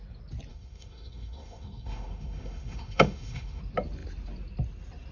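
Wooden spatula mashing cooked sweet potato in a ceramic bowl, with soft squashing and a few sharp knocks of wood against the bowl, the loudest about three seconds in.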